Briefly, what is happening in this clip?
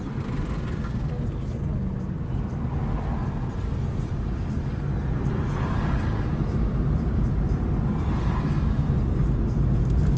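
Steady low rumble of a car's engine and tyres heard from inside the cabin while creeping along in slow traffic.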